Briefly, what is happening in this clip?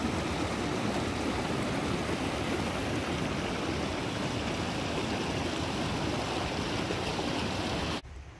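Small mountain stream rushing and splashing over rocks and mossy logs in a steady, loud rush.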